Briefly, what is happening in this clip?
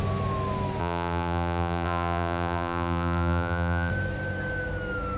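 A siren wailing in long sweeps: a quick rise in pitch.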